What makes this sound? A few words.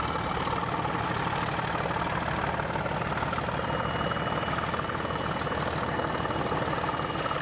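diesel locomotive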